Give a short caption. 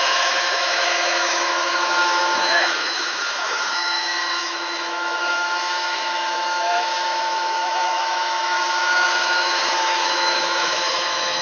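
700-size electric RC scale helicopter (Lockheed XH-51 model) flying: a steady high electric-motor whine with several held tones over the hissing swish of the rotor blades.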